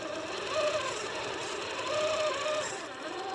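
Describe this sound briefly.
Axial SCX10 III Jeep Gladiator RC crawler's electric motor and geared drivetrain whining as it crawls up a steep rock slab, the pitch rising and falling with the throttle.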